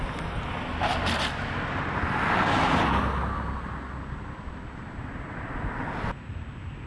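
A car driving past, its noise swelling to its loudest about three seconds in and then fading away.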